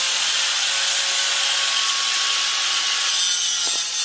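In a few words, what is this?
grinder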